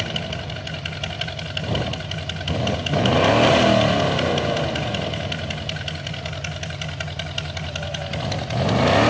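Rat rod engine revving through an open exhaust rigged to shoot flames, with a rapid crackle of exhaust pops throughout. The revs swell about three seconds in and again near the end.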